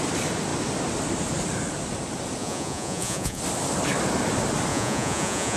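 Steady rush of surf mixed with wind buffeting the microphone, with a single sharp click about three and a half seconds in.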